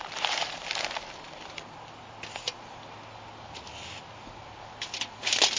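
Plastic bag crinkling and rustling in bursts while brown sugar is shaken out of it, densest in the first second and again near the end, over a faint low steady hum.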